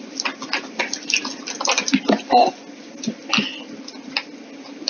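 Spatula stirring thick, sticky glue slime in a glass bowl: irregular wet squishes and quick clicks of the spatula against the glass.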